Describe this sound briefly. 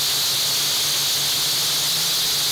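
Motors and propellers of a UDI U818A-1 toy quadcopter, heard loud and close through its own onboard camera: a steady high whine over a low hum whose pitch wavers slightly as the throttle shifts.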